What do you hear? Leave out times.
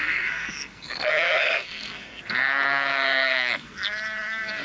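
Several sheep bleating over and over, long wavering calls one after another.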